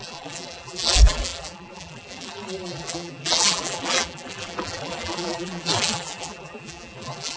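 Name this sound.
breath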